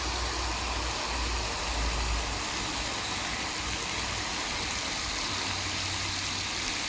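Garden hose spray nozzle on its shower setting spraying water steadily into a plastic bilge-pump box as it fills: an even hiss and splash of water.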